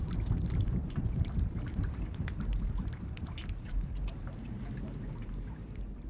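Water running and splashing in a sewer channel, with many small sharp splashes over a steady low rumble.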